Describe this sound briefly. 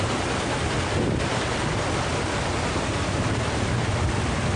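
Steady rushing of floodwater pouring across a road, with vehicle engines running under it.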